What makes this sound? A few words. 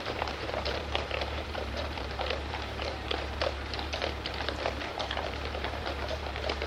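horse hooves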